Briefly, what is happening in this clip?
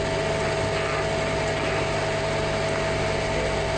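Steady electrical hum with a faint, steady higher tone over light hiss. There are no taps or other events.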